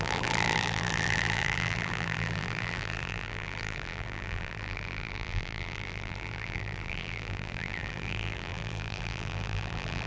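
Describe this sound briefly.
Brushed electric motor and drivetrain of a Helion Dominus 1/10 short-course RC truck whining. The pitch rises and falls again and again as the truck speeds up and slows down.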